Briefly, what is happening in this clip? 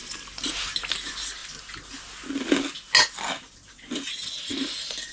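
Someone eating: chewing, with dishes and utensils clinking now and then.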